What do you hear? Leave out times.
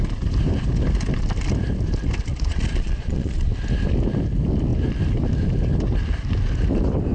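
Wind buffeting a helmet-mounted camera's microphone as a mountain bike rolls down a gravel trail, with tyre noise on the gravel and scattered clicks and rattles from the bike.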